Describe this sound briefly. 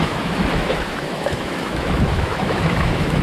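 Wind buffeting the microphone over the rush of water along a sailboat's hull, with the boat sailing at about 6.5 to 7 knots in squall wind of around 20 knots.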